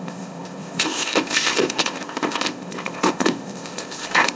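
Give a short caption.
Fruit, onions and eggs being set one by one into clear plastic fridge bins and a plastic egg tray.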